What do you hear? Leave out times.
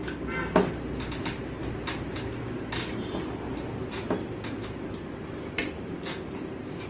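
Fingers mixing rice and scraping across a stainless steel plate, with scattered clicks and taps against the metal over a steady hum.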